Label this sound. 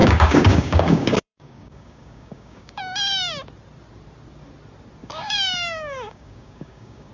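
cat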